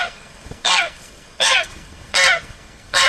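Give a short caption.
White domestic geese honking.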